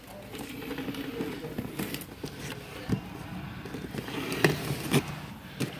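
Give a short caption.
Light, scattered knocks and rubbing from a cardboard box being handled and turned on a wooden table, with phone handling noise.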